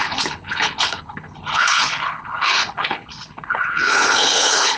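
Cardboard box flaps being pried open and a clear plastic clamshell tray worked out of the box: a quick run of short scrapes and rustles, a few more, then a longer scrape about three and a half seconds in.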